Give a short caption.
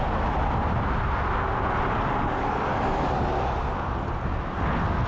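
Steady, loud rumble and hiss of riding a bicycle outdoors: wind buffeting the microphone and road noise, with traffic sounds mixed in.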